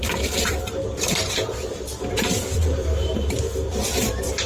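A blade slitting the packing tape and cardboard of a guitar carton: a run of short, irregular scratching strokes, with a low rumble coming and going underneath.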